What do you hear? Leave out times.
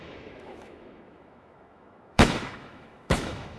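Three revolver gunshots, each a sharp crack trailing off in a long echo.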